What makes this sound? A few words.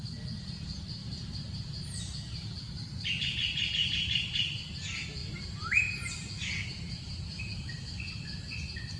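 bird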